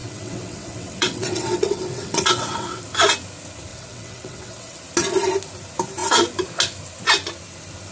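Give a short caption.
Steel spoon clinking and scraping against the inside of a steel pressure cooker as cooked mutton pieces are lifted out of the broth, in a string of sharp metallic knocks. A steady faint sizzle of onions frying runs underneath.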